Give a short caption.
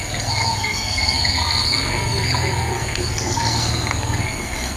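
Forest ambience: insects trilling steadily at several pitches, with small repeated bird chirps.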